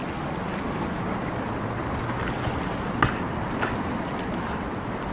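Steady sea water and wind noise around a small boat, with one sharp knock a little past halfway through and a fainter one soon after.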